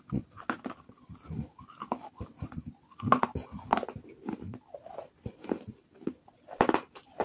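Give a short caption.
A person chewing and crunching pieces of water-soaked terracotta clay pot, heard close up as a run of irregular crunches and mouth sounds.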